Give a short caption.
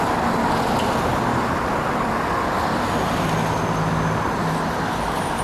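Steady city street traffic.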